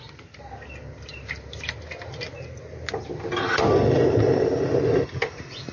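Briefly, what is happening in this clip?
Cooking oil poured into a steel frying pan, with faint small clinks.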